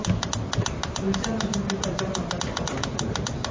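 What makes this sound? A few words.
bilirubin meter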